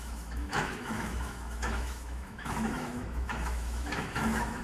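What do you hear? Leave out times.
Doosan DX140W wheeled excavator's diesel engine running steadily under load.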